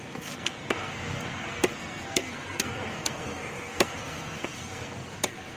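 Sharp knocks and clicks of a large knife working a fish on a wooden log chopping block, about nine irregular strokes roughly half a second apart, over a steady background hum of noise.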